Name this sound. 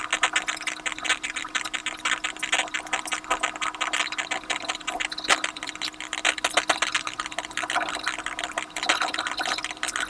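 pencil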